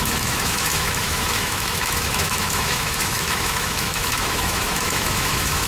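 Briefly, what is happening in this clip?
Steady rain falling, recorded with a Blue Yeti microphone, with scattered drops ticking now and then. A low rumble swells and fades a few times underneath.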